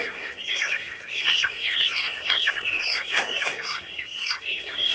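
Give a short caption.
A flock of chickens hung upside down in shackles, many squawking and calling at once in a dense, unbroken chorus of high calls falling in pitch, over a steady low hum.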